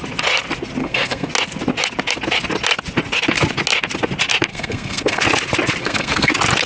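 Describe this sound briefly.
Irregular knocks and taps of a hammer working wooden baseboard trim loose from the wall to remove it.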